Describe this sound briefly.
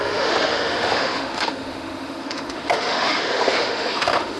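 Skateboard wheels rolling over concrete, with about six sharp clacks of the board and trucks striking the concrete.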